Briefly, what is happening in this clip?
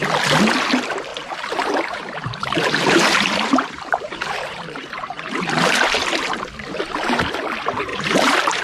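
Kayak paddle strokes in calm water.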